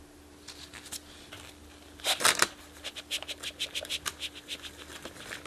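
Crumble topping pattering softly in small clumps onto sliced apples and parchment as it is tipped out of a bowl, a quick run of small ticks. There is a brief louder rustle about two seconds in.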